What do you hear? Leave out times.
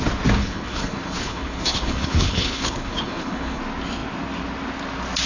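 Cardboard box and packaging being handled while a bicycle is unboxed: scattered knocks, taps and rustles over a steady low hum.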